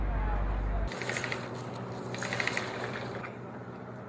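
A steady low hum that cuts off abruptly about a second in, then quieter outdoor ambience with two short bursts of fast clicking rattle.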